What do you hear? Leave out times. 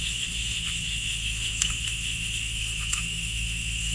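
Steady chorus of night insects: one continuous high, shrill trill, with a few faint clicks over it.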